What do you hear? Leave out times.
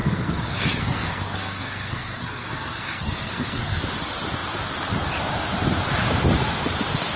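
Wind buffeting the microphone outdoors.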